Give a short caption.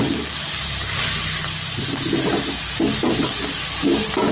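Chopped vegetables sizzling in hot oil in a nonstick frying pan as carrots are tipped in and stirred.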